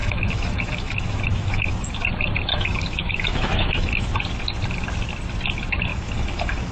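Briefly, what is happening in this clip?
Thin stream of water from a garden bird-bath fountain trickling and splashing steadily into the water of its concrete basin.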